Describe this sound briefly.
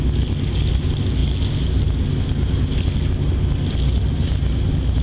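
Steady low rumble of a fishing boat's engine running at speed as it passes, with the hiss of its wake and wind buffeting the microphone.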